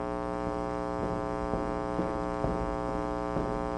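Steady electrical mains hum, with its stack of overtones, from the amplification or recording chain, between announcements. A few faint soft knocks sound through it.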